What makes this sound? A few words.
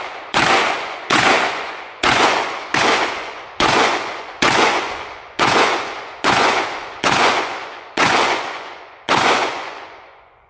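pistol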